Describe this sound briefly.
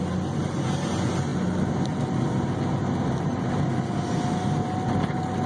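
A car driving, heard from inside the cabin: a steady engine hum and tyre noise.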